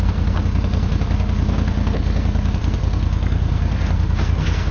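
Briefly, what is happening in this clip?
Can-Am Outlander XMR 850 ATV's V-twin engine running steadily as it is ridden.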